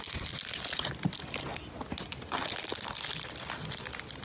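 Candy wrapper crinkling as it is handled and opened: a rapid patter of small crackles that thins out about a second in and picks up again near the end.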